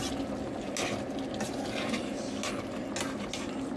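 A metal spoon stirring pork adobo in a metal pan, clinking against the pan several times at irregular moments over a faint steady hiss.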